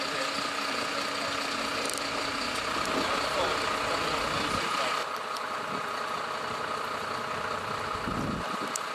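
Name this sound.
fire engine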